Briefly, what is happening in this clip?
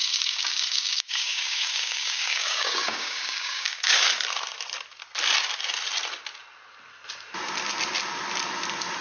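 Plastic instant-noodle packets crinkling in irregular bursts as a hand rummages through them. After a short pause, frozen dumplings sizzle steadily in an oiled frying pan.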